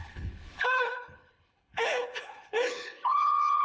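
Young women laughing hysterically and shrieking in bursts, ending in one long, high, steady squeal held for nearly a second.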